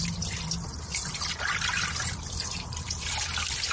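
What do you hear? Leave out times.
Boiling water pouring in a thin stream into a stainless steel pot, splashing onto raw ribs and the pot's base.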